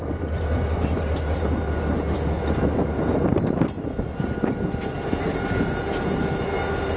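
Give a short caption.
Freight train led by a diesel locomotive passing close by.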